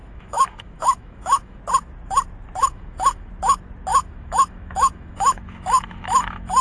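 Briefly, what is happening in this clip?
White-breasted waterhen calling.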